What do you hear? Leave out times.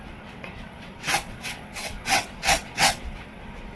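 Aerosol can of dark brown Batiste dry shampoo spraying onto hair: about five quick short spritzes.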